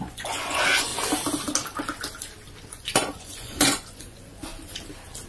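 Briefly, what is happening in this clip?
Eating sounds: fingers squishing and mixing rice with wet curry on plates.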